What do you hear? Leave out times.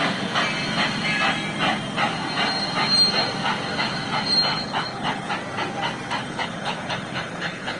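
Quarter-scale miniature train running past on its track.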